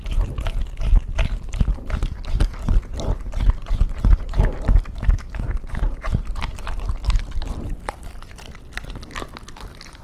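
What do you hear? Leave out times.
Labrador retriever chewing and crunching raw duck on the bone close to a microphone: a dense run of wet chews and bone cracks.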